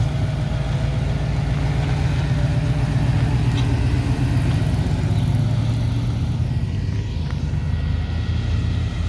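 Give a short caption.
Classic cars driving slowly past one after another, their engines running with a steady low note.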